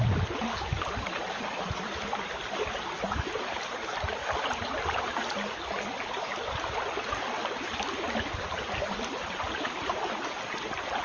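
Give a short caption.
Shallow river flowing steadily, a continuous rush of water, with a few brief louder splashes.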